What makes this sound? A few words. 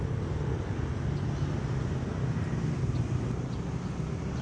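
ambient noise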